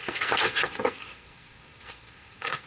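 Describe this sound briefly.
Sheet of patterned scrapbook paper being handled and lifted by hand.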